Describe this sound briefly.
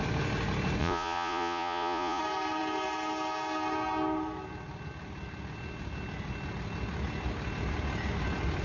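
CN diesel freight locomotive sounding its multi-note air horn.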